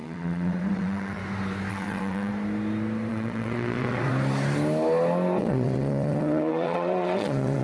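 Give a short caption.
Turbocharged Mk5 VW GTI four-cylinder heard from inside the cabin, pulling hard under acceleration. It revs up through the gears with three quick upshifts, the engine note dropping at each one. It runs smoothly with no misfire on its new Audi R8 coil packs and NGK spark plugs.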